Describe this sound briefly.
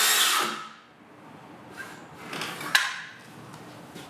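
Circular saw cutting through plywood.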